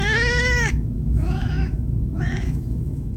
Sound effects > Animals
ANMLCat-Samsung Galaxy Smartphone, MCU Meowing, X3 Nicholas Judy TDC
A cat meowing three times.